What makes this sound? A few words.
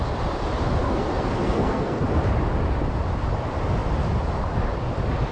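wind and surf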